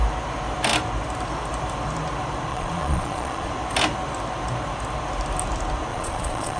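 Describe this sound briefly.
A few sharp, separate clicks from an Akai S2000 sampler's front-panel controls as the program name is shortened character by character, over a faint steady hum.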